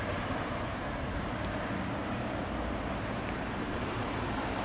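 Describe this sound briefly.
Steady city street noise.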